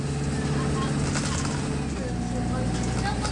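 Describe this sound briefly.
Diesel engine of a service bus heard from inside the passenger saloon as the bus drives along, its note stepping up and down in pitch several times through the gear changes, with light rattles and knocks from the bodywork.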